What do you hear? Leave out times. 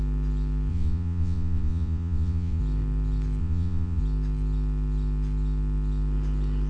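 Steady electrical mains hum with a ladder of evenly spaced overtones, unchanging throughout.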